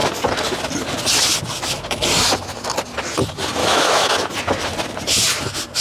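Sheet of breathable membrane rustling and scraping as it is pulled and smoothed across a tabletop, in several short bursts, with scattered light clicks and knocks.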